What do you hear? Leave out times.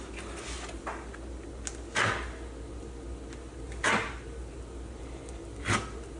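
Small plastic notched trowel spreading Mapei Type 1 tile mastic across a textured wall.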